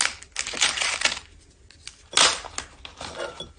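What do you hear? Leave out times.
Rustling and crinkling of a plastic snack packet and a paper carrier bag as snacks are unpacked and baked cheese sticks are tipped onto a plate, with scattered clicks and taps of things set down on a wooden table.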